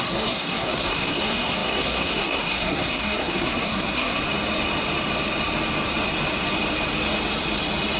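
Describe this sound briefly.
Engine lathe running steadily while a parting tool cuts into a turning bronze bar under power feed: an even machine noise with several steady whining tones.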